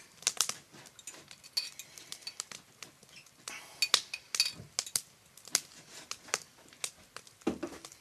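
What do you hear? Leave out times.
A metal fork clinking and scraping in a glass jar as sliced jalapeños are fished out, with many irregular light clicks and taps.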